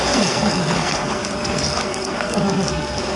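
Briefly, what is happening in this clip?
Swimming-pool water splashing and running with a steady hiss, with a few short vocal sounds over it.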